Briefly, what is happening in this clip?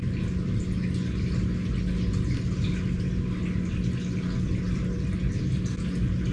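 Steady low hum under a faint hiss of background room noise, with no distinct events.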